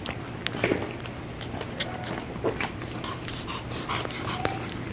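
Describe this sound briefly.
Pomeranian puppies and their mother moving about on towels and a plastic sheet: faint, scattered small clicks and crinkles, irregular throughout.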